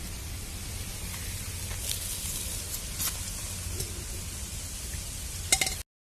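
Steady background hiss and low rumble, with a few soft clicks from fingers picking fried egg yolk off a leaf plate; the sound cuts off to silence about six seconds in.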